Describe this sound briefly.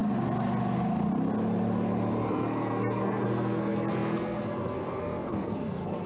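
Motorcade of vans and SUVs driving past, engines running and tyres on tarmac.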